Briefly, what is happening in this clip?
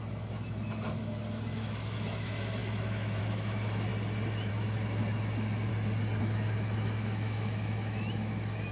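Heavy diesel engine of a JCB tracked excavator running with a steady low drone as it works its hydraulic arm beside a tipper truck.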